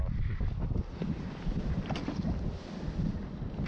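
Wind buffeting the microphone, a steady low rumble, with a sharp knock at the start and a few fainter clicks and taps of handling later on.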